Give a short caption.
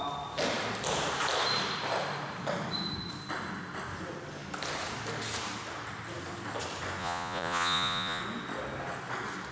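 Table tennis rallies: the ball clicks sharply off the bats and the table in quick runs, with short breaks between points.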